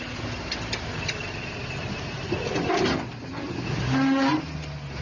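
Toyota pickup rock crawler's engine running at low revs as it crawls over the tyre obstacles, with a loud brief noise about three seconds in and a short held tone about a second later.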